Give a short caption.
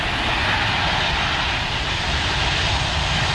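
Jet engines of Ryanair Boeing 737-800s, a steady rushing jet noise that swells and fades as the aircraft move.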